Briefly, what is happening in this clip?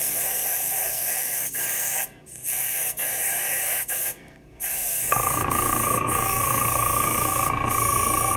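Airbrush spraying metallic green paint in a steady hiss, broken by three short pauses where the trigger is let off.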